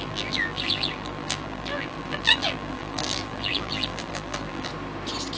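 Budgerigar chattering and warbling in short, rapid bursts of varied pitch, with scattered sharp clicks.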